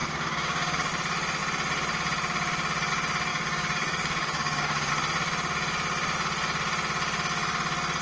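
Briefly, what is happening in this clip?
Small diesel engine of a one-ton mini excavator running steadily.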